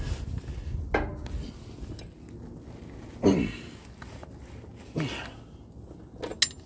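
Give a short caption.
A man grunting and breathing hard with effort as he heaves on a breaker bar to tighten a semi truck's oil drain plug, over a low rustling of his body and clothes.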